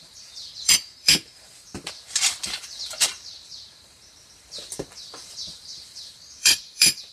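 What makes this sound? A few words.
tool strikes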